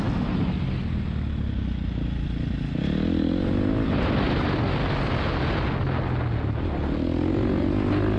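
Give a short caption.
Motocross dirt bike engine under throttle, revving up and dropping back several times as the rider shifts and rolls off.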